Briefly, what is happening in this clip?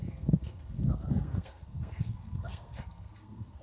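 A Boston Terrier giving short, intermittent vocal sounds, mixed with a person's voice and a low rumble.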